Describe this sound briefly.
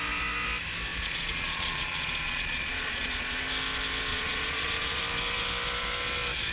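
2015 Yamaha R1's 998 cc crossplane inline-four running at riding speed, its pitch rising and falling repeatedly, with several sudden drops, under a steady rush of wind.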